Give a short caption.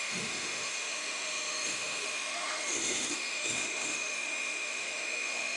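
Electric hand mixer running steadily with its beaters whisking a cream mixture for ice cream in a bowl. It gives a constant motor whine.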